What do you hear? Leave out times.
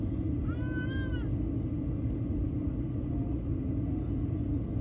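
Steady, loud drone inside the cabin of a Boeing 737-800 airliner: engine and airflow noise with a deep rumble and a strong low hum.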